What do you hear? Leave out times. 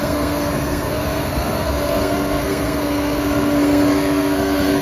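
Liebherr PR 746 crawler dozer's diesel engine running under load as the blade pushes soil, with a steady whine over the engine. It gets louder as the machine comes closer.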